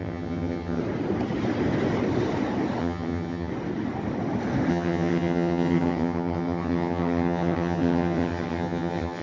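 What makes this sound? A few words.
ocean waves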